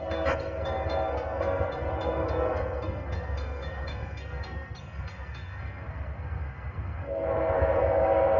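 Diesel locomotive air horn sounding two long blasts for a grade crossing as the train approaches, the second starting near the end and louder. Under the first blast a crossing bell rings fast, about four strokes a second, and stops about five and a half seconds in, over a steady low rumble.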